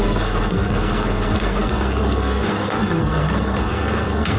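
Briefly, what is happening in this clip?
Escabeche sauce with sliced vegetables simmering and bubbling in a frying pan while being stirred with a wooden spatula.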